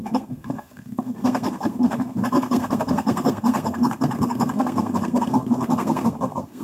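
A scratch-off lottery ticket being scratched, its coating scraped away in rapid short strokes. The scratching stops shortly before the end.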